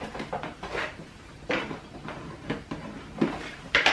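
Paper being bent over a ruler and creased on a tabletop: a string of soft rustles and light knocks from the paper, ruler and marker, with a sharper knock near the end.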